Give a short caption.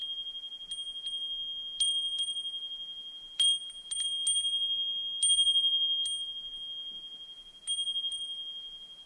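Brass suzumushi furin (Japanese wind chime) ringing with one high, clear tone as its clapper strikes it at uneven intervals, each strike ringing on and slowly fading.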